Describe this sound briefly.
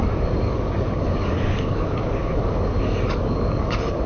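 Steady low rumble of wind buffeting the camera microphone, with a few faint, scattered clicks.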